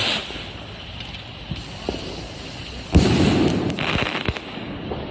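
Nuclear Power brand firework rocket launching with a short whoosh, then bursting with a sharp bang about three and a half seconds later, followed by a second of crackling stars.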